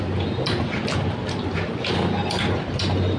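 Close-up eating sounds of a rice and fish curry meal eaten by hand: short, sharp, wet clicks at an uneven pace of about two a second, getting louder in the second half.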